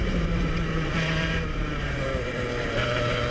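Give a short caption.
Club100 115cc TKM two-stroke kart engine heard onboard at full race load.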